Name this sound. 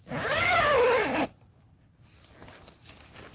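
animal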